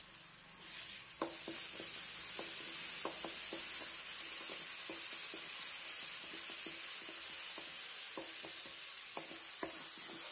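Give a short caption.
Crushed garlic, ginger, shallots and green chilli sizzling as they drop into hot coconut oil in a wok, a steady frying hiss that starts suddenly.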